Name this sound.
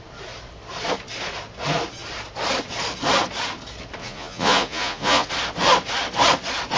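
handsaw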